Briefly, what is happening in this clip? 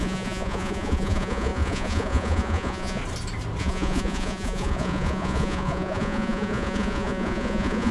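Lexus IS200 rallycross car's engine heard from inside the cockpit, revving up and falling back repeatedly through gear changes and corners.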